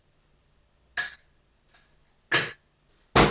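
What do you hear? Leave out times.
Kitchen things being handled at a counter while making coffee.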